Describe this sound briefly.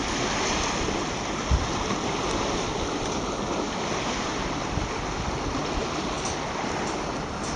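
Steady hiss of wind and lake water, with a few faint clicks scattered through it.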